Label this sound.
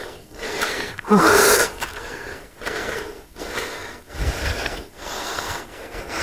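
breathing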